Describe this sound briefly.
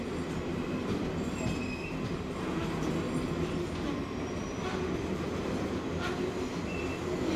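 A train running on the track with a steady rumble, a few sharp clacks, and several brief, high wheel squeals.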